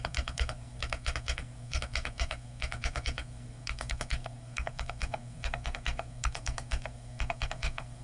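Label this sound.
mechanical keyboard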